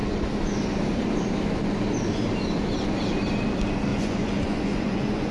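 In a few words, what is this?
ambient noise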